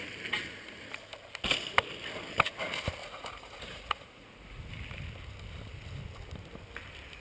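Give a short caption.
Handling noise on a handheld camera's microphone.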